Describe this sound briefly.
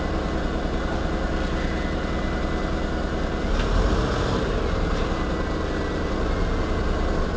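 Heuliez GX 137 city bus's diesel engine running on the move, heard on board.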